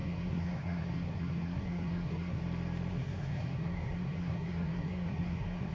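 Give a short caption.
Kubota BX subcompact tractor's three-cylinder diesel engine running steadily at low RPM, powering the backhoe's hydraulics.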